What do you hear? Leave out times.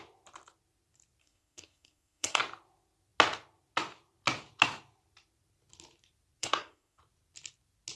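A sang shikan bird's beak striking and cracking an almond shell against a rock: irregular sharp taps and cracks, sometimes single and sometimes in quick runs of several.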